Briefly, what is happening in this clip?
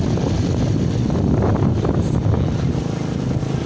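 Motorcycle engine running while riding, with wind buffeting the microphone.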